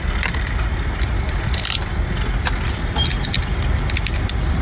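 Cooked shrimp shell being pulled apart by hand and bitten: scattered sharp cracks and crunches, coming more often in the second half, over a steady low background rumble.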